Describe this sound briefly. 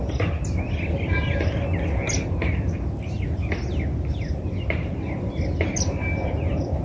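Several small birds chirping and calling in short, quick rising and falling notes over a steady low background hum.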